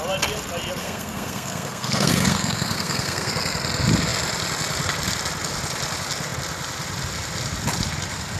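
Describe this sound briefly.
Small racing kart's engine running as the kart drives slowly.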